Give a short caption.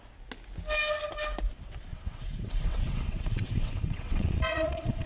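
Mountain bike ridden fast down a loose dirt trail: tyres rolling and skidding, with the chain and frame rattling over bumps.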